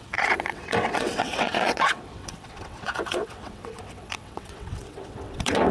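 Banana blossom being peeled by hand, its stiff bracts torn back and the florets pulled away: a few short tearing, rustling sounds in the first two seconds and another near the end.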